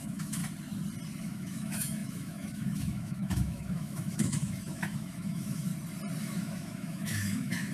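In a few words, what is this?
rumble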